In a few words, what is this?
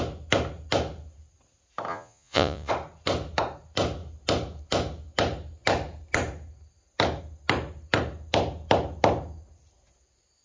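wood strikes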